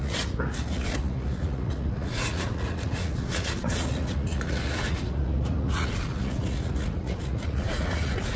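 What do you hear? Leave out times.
Paper tissue rubbing and wiping over a remote control's circuit board, a run of irregular scratchy rustling strokes as the board is cleaned.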